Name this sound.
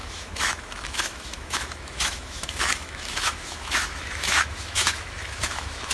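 footsteps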